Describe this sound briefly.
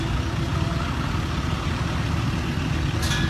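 Steady low outdoor rumble.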